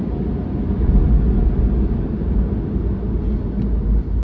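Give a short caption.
Steady low rumble of a car's engine and tyres heard from inside the cabin while driving.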